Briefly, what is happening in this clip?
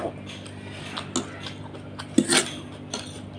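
Metal fork clinking and scraping on a plate of noodles, with close-up chewing. Scattered light taps throughout.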